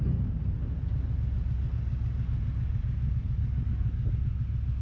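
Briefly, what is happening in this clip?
Steady low engine drone of a distant diesel freight locomotive.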